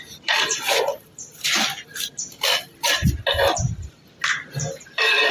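Irregular short scrapes and clinks of handwork on stone cladding, with two dull knocks a little past halfway.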